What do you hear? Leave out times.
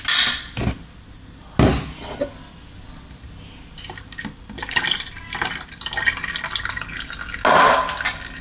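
Juice dripping and splashing through a mesh strainer into a plastic pitcher, with a spoon clinking and scraping against the strainer and the pitcher. Sharp knocks stand out several times amid the softer sound of the liquid.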